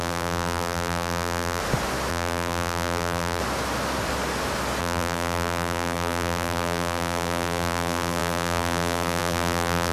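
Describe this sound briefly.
Waterfall cascading over mossy rock ledges into a creek.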